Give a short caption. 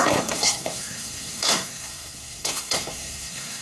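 Steel slotted spatula scraping and knocking irregularly against a kadai as chopped vegetables and spices are stirred, over a faint steady sizzle of frying.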